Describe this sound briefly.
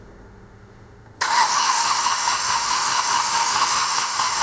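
A few faint clicks.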